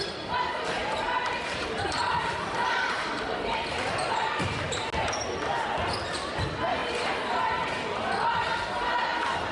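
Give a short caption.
A live basketball game echoing in a gymnasium: the ball bouncing on the hardwood court, with the voices of players and spectators throughout.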